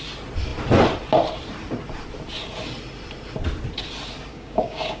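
Hand mixing sticky bagel dough in a mixing bowl: soft squelching and rubbing of dough against the bowl, with two sharp knocks about a second in and a lighter knock near the end.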